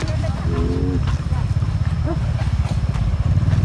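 Small motorcycle engine running at idle with a low, rapid putter, and faint voices calling in the background.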